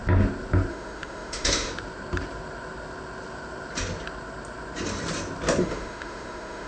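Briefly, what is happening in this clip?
Kitchen handling noises.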